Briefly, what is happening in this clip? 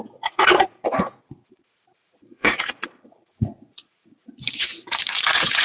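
A few soft clicks and rustles of cards being handled.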